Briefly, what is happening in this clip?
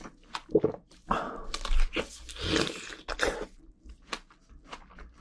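Close-miked biting and chewing of cold plums chilled on dry ice: crunchy bites into the firm fruit and wet, juicy chewing in irregular bursts.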